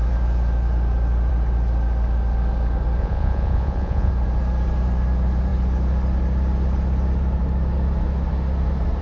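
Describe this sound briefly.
1954 VW Beetle's 36 hp air-cooled flat-four engine running steadily while the car drives along, a deep, even drone that hardly changes.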